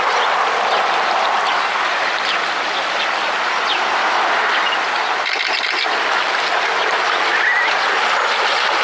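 Shallow river flowing steadily over stones, with faint scattered chirps and a brief rapid clicking rattle about five seconds in.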